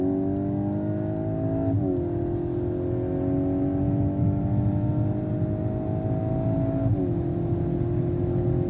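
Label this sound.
car engine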